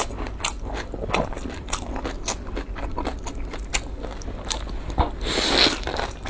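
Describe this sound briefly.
Close-miked eating sounds: bites into a large rolled flatbread wrap and steady chewing, with many quick wet mouth clicks.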